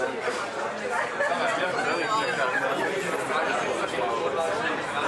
Staré Mesto, Slovenská republika, YMCA - nightlife in YMCA building